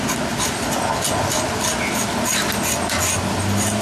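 A blade scraping the outer bark off a freshly cut cinnamon branch: short, dry scraping strokes at an irregular two or three a second.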